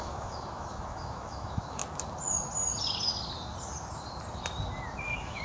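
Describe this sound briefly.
Woodland songbirds singing.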